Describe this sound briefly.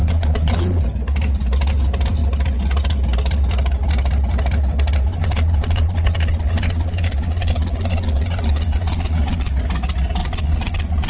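Boss Hoss custom motorcycle engine idling steadily, heard close to its twin-outlet chrome exhaust with a deep, even low rumble.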